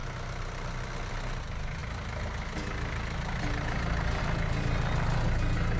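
Engine of a white SUV driving slowly along a gravel track toward and past, with a second car behind it, growing steadily louder as it nears.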